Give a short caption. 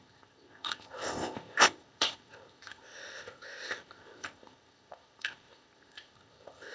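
Close-miked chewing and mouth smacking as a man eats rice and curry with his fingers, with irregular sharp wet clicks.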